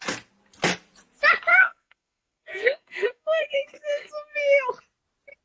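A woman laughing hard and high-pitched, in bursts: a squealing peak about a second in, then a run of quick, short laugh pulses over the next two seconds.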